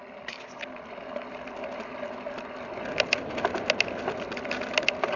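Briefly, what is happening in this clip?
Mountain bike rolling along a gravel dirt trail.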